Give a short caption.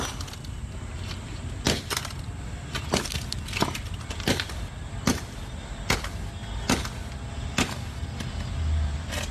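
Hammer blows on an old iPhone lying on asphalt, about a dozen sharp knocks.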